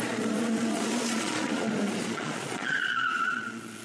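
A speedboat's engine running at speed with a steady drone, fading after about two seconds. About three seconds in, a high-pitched sound is held for under a second, falling slightly.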